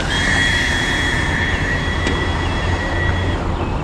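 A heavy engine running steadily with a low rumble, and a high steady whine over it that dips once at the start and cuts off about three and a half seconds in.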